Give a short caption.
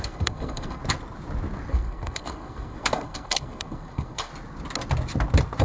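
A freshly landed striped bass flopping on a fiberglass boat deck: irregular slaps and knocks.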